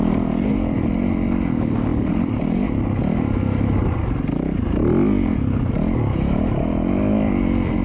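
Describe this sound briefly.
Dirt bike engine running under load as it is ridden, the revs rising and falling continually.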